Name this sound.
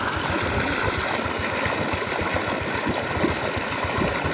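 hose water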